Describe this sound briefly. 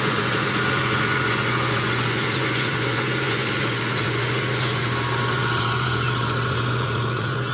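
John Deere 5045D tractor's three-cylinder diesel engine running steadily under load while pulling a rotary tiller through the soil.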